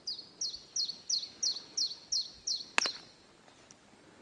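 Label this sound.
bird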